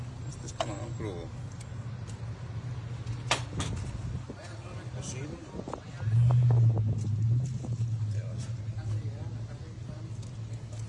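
Low, steady engine hum of a motor vehicle idling, swelling louder for about a second around six and a half seconds in, with a few sharp clicks and faint voices.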